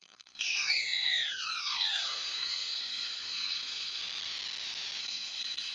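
High-voltage spark arc from an old car ignition coil driven by an NE555 timer and bipolar transistor, sounding as a high-pitched whine. It starts about three-quarters of half a second in, sweeps downward in pitch over about two seconds, then holds a steady high whine.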